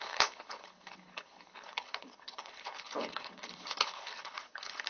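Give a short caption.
A cardboard headphone box being handled and opened, with its printed sleeve sliding off: scattered paper rustles and crinkles, with a few sharp taps and clicks of cardboard and plastic packaging.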